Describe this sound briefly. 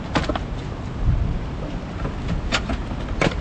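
Things being handled and knocked about in a car's boot.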